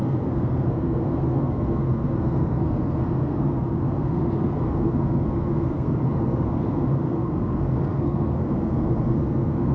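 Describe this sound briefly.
Steady cabin noise of a Boeing 737 MAX 8 in descent, heard at a window seat beside the wing: its CFM LEAP-1B turbofan and the rushing air blend into an even roar with a steady low hum.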